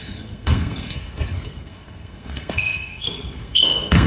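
Basketball play on a hardwood gym floor: a ball thumps on the floor about a second in and louder near the end, with short high sneaker squeaks in between.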